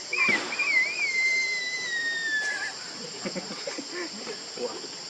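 Young macaque crying: a few high, wavering notes, then one long whistle-like call that slowly falls in pitch and stops about two and a half seconds in. A steady high insect buzz runs underneath.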